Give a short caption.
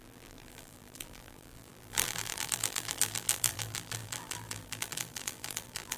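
Homemade model steam engine, a plastic syringe piston cranking a CD flywheel, running with fast, even mechanical clicking.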